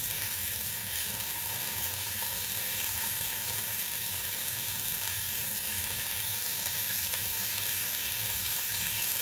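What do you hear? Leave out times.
Marinated anchovies sizzling as they are laid one by one into a little hot oil in a frying pan. The steady sizzle grows gradually louder as more pieces go in.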